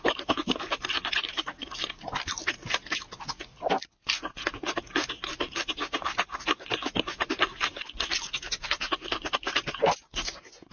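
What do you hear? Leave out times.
Close-miked wet chewing and smacking mouth sounds of someone eating saucy spicy noodles and chicken: many quick sticky clicks and squelches, broken by a few brief silences.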